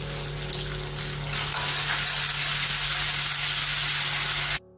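Vegetables in sauce sizzling in a wok, stirred with a metal spatula, over a steady low hum. The sizzle grows louder about one and a half seconds in, with a couple of light clicks from the spatula, and cuts off abruptly near the end.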